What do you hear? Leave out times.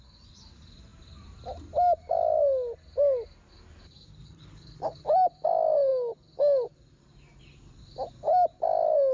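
Spotted dove cooing.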